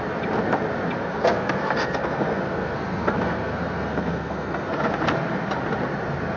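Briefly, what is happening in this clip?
Cab noise of a MAN TGS 26.320 lorry on the move: the diesel engine's steady low drone with tyre noise on the wet road, and light clicks and rattles now and then.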